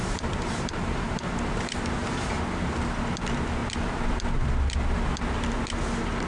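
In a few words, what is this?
ticking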